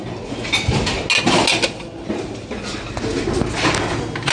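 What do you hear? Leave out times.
Ceramic plates clinking and knocking against each other as they are handled and lifted from a stack on a store shelf. The clinks come in a few short clusters.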